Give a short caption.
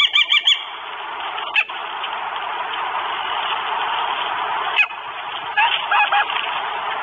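Northern goshawk calling: several drawn-out wailing calls.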